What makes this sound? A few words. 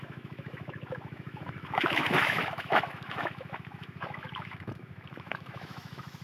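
water splashing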